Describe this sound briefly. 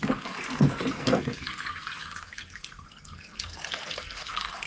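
Water poured from a plastic bowl over dreadlocks and splashing into a basin as the locs are rinsed.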